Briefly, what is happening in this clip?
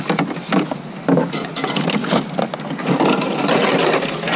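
Clattering and knocking of scrap items being handled and packed into a plastic wheeled trash cart: an irregular run of knocks and rattles.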